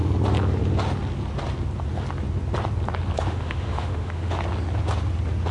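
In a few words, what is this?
footsteps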